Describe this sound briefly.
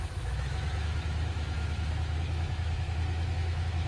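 GM LS-series V8 with individual throttle bodies running at a slightly raised idle while the throttle bodies are balanced side to side.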